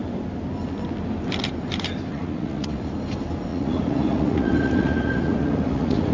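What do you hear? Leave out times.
Providence & Worcester diesel locomotive's engine rumbling as it moves slowly.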